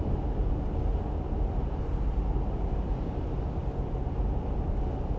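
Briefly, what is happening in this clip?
A car driving at a steady pace: an even low rumble of engine and tyre noise with no changes in pitch or speed.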